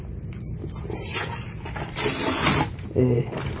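Rustling and scraping of a cardboard lure package being handled, in two short bursts. A brief murmur of voice comes near the end.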